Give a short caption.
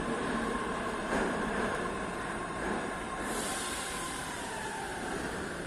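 Metro train pulling into the station and slowing to a stop.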